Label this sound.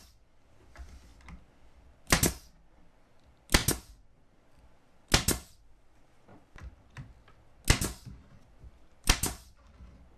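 brad nailer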